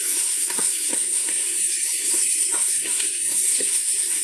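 Sliced cremini mushrooms sizzling in olive oil in an electric pressure cooker's stainless-steel inner pot on its sauté setting, with scattered small pops and crackles. They are cooking until they release their juices.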